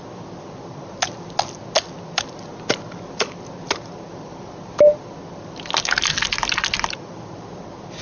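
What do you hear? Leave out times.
Hands working on cosmetics.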